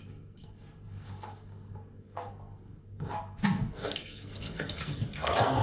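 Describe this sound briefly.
A kitchen knife chops red onion on a plastic chopping board.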